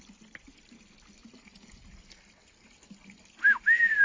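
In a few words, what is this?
sheep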